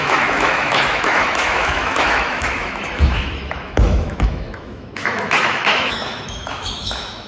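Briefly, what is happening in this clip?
Table tennis rally: the ball clicks sharply off the bats and the table again and again, with hall chatter in the background.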